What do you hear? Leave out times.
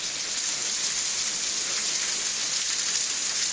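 Hailstorm: hailstones and rain pelting down in a dense, steady downpour.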